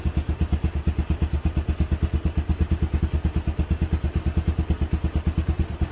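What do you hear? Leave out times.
An engine running at a steady idle: a rapid, even beat of firing pulses with a deep tone that does not change.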